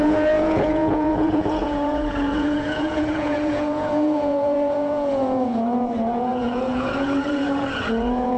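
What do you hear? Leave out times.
Car engine revved hard and held at high revs while the rear tyres spin and squeal in a burnout and drift.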